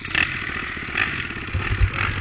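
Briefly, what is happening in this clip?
Dirt bike engine starting suddenly.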